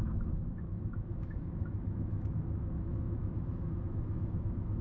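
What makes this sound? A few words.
car interior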